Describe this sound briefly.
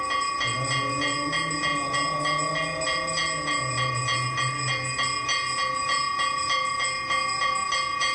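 Temple bells rung rapidly and without pause through an aarti. Voices sing long, slow notes of the hymn underneath.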